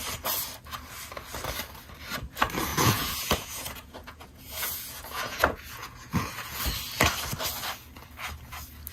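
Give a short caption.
Album photobook pages being turned and paper inserts handled: faint, irregular paper rustling and sliding.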